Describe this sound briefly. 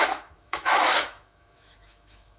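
Trowel scraping tile adhesive onto a wall.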